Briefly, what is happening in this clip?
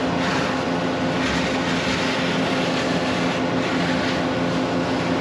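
Vacuum tanker's suction hose sucking out a grease trap, with the steady drone and hiss of the tanker's pump and intermittent gurgling slurps as water and grease are drawn up, while a high-pressure jetting hose sprays into the chamber.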